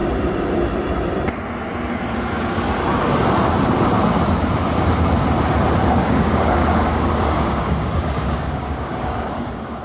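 Train running on the rails, a steady rumble of wheels on track: a freight train of tank wagons rolling away. After a click about one and a half seconds in, the train noise swells and then fades out near the end.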